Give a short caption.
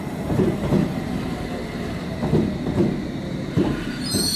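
London Underground S Stock train pulling into the platform and slowing. Its wheels knock irregularly over the rail joints, with a falling whine.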